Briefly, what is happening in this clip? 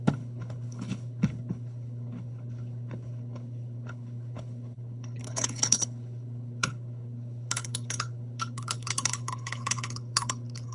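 Food-prep handling sounds over a steady low hum: scattered soft taps and rustles while a raw pork butt is patted dry with a towel.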